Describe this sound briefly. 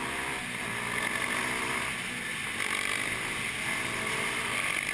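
Sport motorcycle engines accelerating hard, the pitch climbing through each gear and dropping at the shifts again and again, with wind rushing past the moving microphone.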